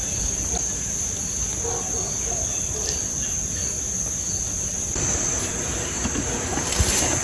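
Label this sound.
insects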